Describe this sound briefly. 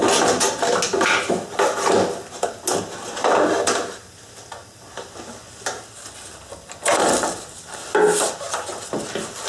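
Irregular clicking, knocking and rattling of a hard plastic headlight housing as it is worked loose and lifted out of its mounting in the car's front end.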